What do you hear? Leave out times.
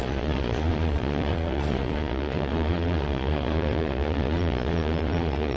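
Steady shopping-mall ambience: a continuous low rumble under an indistinct murmur of crowd voices.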